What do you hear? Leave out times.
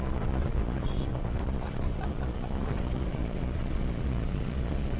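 Tractor's diesel engine running steadily while it drives along the road, with wind buffeting the microphone.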